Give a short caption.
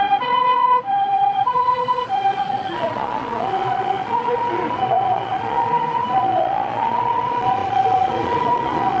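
Japanese ambulance two-tone siren sounding its "pee-po" call, alternating steadily between a high and a low tone, over road traffic.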